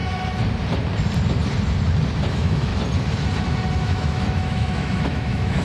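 Indian Railways passenger train with sleeper-class coaches rolling past the platform: a steady low rumble from the wheels and coaches. Faint thin squealing tones come in near the start and again from about three seconds in.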